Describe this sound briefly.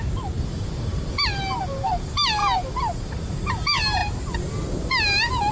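Black swans calling.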